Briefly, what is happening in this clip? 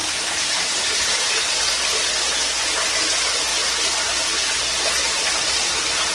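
A steady hiss of rushing water, with soft low thuds now and then.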